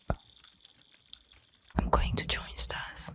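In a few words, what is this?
popping candy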